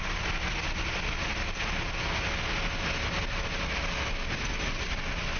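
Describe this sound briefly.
Inside a moving NWKRTC bus: loud, steady engine and road rumble.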